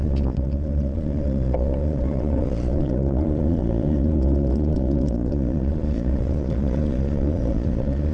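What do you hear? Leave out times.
Bicycle riding along a path, heard from an action camera on board.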